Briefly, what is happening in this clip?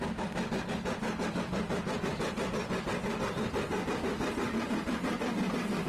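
Steam locomotive approaching with its train.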